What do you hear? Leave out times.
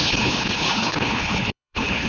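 Battered fish roe deep-frying in hot oil in a metal wok.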